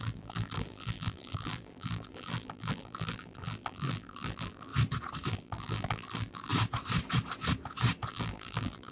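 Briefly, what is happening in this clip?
Onion being rubbed up and down a stainless steel box grater.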